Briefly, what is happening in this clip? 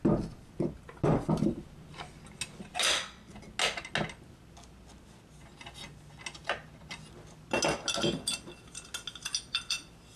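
Scattered metal clinks and knocks as an electric motor's end bells and stator housing are handled and fitted together.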